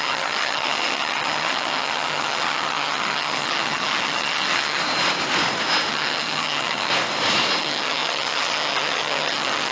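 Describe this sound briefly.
Aircraft engines running steadily as light aircraft taxi past, with thin high whining tones drifting slowly in pitch above the engine noise.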